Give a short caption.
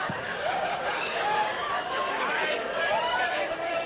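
Several people laughing at once, giggles and chuckles overlapping without a break.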